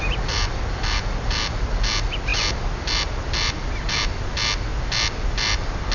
Berneray - Berneray night. Corncrakes & seals
A late summer night on Berneray, Outer Hebrides. Corncrakes and seals in the distance. Stereo recording made on DPA 4060's.
Scotland, United Kingdom